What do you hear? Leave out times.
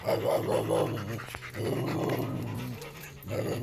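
German Shepherd panting in repeated runs of breaths, with a few sharp clicks.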